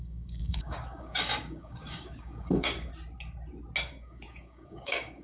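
Metal table knife clinking and scraping against a ceramic plate: a few sharp clinks about a second apart, the loudest a little under three seconds in.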